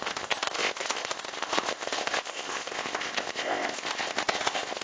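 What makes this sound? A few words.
ice skates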